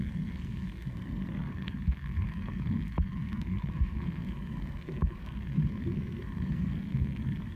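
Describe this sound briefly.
Underwater sound picked up by a camera held below the surface while snorkeling: a steady muffled rumble of moving water, with scattered sharp clicks and pops.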